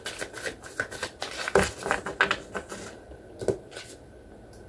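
Tarot cards being handled: a quick run of light, irregular clicks and slides of card stock for about three seconds, then only faint scattered ticks.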